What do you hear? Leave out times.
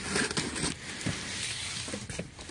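Box cutter slitting the packing tape along the top seam of a cardboard box. The blade drags through the tape and scrapes the cardboard in several uneven, scratchy strokes.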